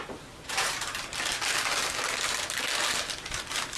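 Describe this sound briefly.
Crinkling and rustling of a plastic package and thin disposable gloves being handled and pulled on, in several bursts.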